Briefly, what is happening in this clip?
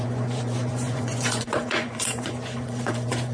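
Metal pastry knife chopping cold butter into flour on a granite countertop.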